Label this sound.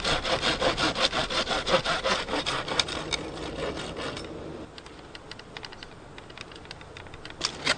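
saw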